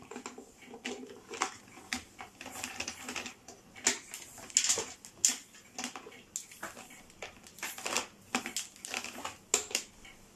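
Power cable being unwound from around a plastic tub vacuum cleaner: faint rustling with an irregular scatter of light clicks and taps as the flex slides over and knocks against the housing.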